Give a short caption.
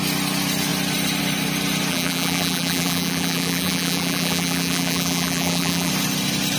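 Concrete poker vibrator running with a steady drone as its flexible shaft is worked through wet concrete.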